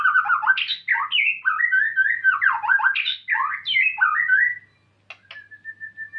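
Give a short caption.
White-rumped shama singing.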